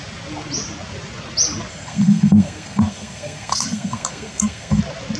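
Long-tailed macaque picking through dry leaves on stone: light leaf rustling with scattered short, high squeaks and a few dull low thumps about halfway through.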